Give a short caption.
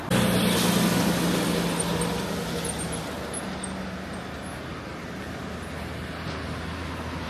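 Diesel semi-trucks passing close by on a highway, one after another: a steady engine drone with tyre and road noise.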